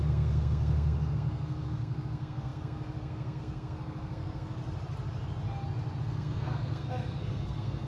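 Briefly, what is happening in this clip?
Cabin sound of a 2019 New Flyer XD60 articulated diesel bus driving at speed: a steady deep engine and drivetrain hum with road noise.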